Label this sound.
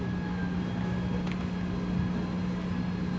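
hum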